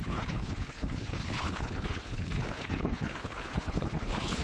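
Wind buffeting the microphone of a GoPro on a mountain bike descending at speed, with the rattle and knocks of the bike and tyres over rough trail underneath.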